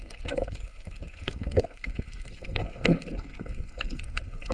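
Water sloshing and trickling, with many small irregular clicks and crackles.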